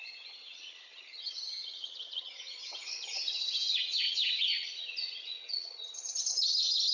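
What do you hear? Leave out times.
Birds singing.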